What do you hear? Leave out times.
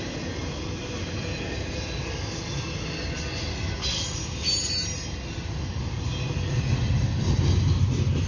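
Double-stack intermodal freight train's loaded container well cars rolling past on the rails: a steady low rumble with thin, high wheel squeals.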